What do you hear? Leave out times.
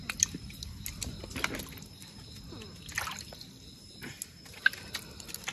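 Shallow river water sloshing, with scattered small splashes and knocks among the rocks.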